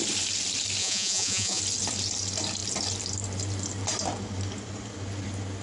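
Fenugreek seeds sizzling in hot oil in a kadhai, the hiss growing fainter. A spatula clicks against the pan a few times, most sharply twice.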